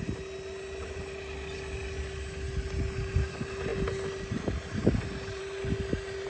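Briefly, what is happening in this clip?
Electric drive motor of a radio-controlled rock crawler whining at a steady pitch under load while it climbs, with scattered knocks of the tyres and chassis against the rock.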